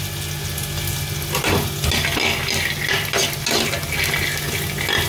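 A metal spatula stirring peanuts roasting in a little ghee in a steel frying pan. After a faint sizzle, a quick run of scraping clicks against the pan starts about one and a half seconds in, with two more near the end.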